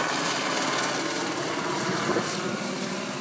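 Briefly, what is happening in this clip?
Police helicopter flying low overhead, its rotor and engine running steadily.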